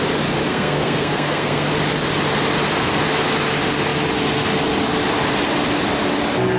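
Ocean surf breaking and washing through the shallows: a loud, steady rush of white water. Near the end the rush suddenly thins.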